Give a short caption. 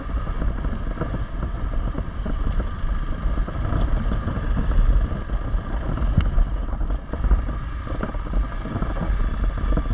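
Hero XPulse 200 single-cylinder motorcycle engine running steadily under way on an off-road trail, with wind rumbling on the action-camera microphone.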